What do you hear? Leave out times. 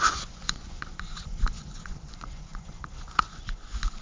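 Wind buffeting a helmet-mounted action camera during a parachute descent under canopy, with irregular crackling and rustling from the wind, fabric and gear.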